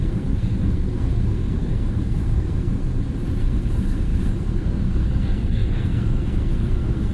Taoyuan Airport MRT, Zhongli Dist. - In the MRT compartment
Station message broadcast, In the MRT compartment, Taoyuan Airport MRT, from Airport Hotel Station to Airport Terminal 2 Station